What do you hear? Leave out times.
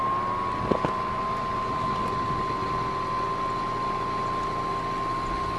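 A machine running steadily.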